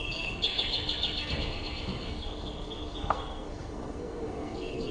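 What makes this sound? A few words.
chirp sound effect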